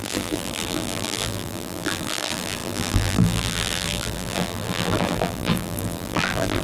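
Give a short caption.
Cardboard trading-card boxes being handled: scattered light taps, knocks and rustles as boxes are lifted off a stack, slid and set down.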